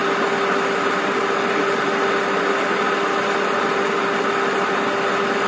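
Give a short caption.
A steady machine hum over an even hiss, with two constant tones and no change in level.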